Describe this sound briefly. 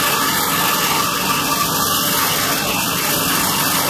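Horizontal band sawmill running steadily as its blade cuts lengthwise through a log.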